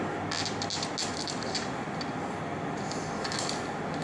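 Soft scratches and clicks of fingers working bracelet threads against a wooden tabletop while tying friendship-bracelet knots, in two short clusters, the first about half a second in and the second just after three seconds, over a steady faint room hum.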